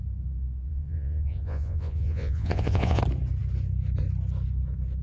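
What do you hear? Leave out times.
A labradoodle moving about in long grass: scattered rustles and light footfalls, with a dog's breathing and panting, over a steady low rumble.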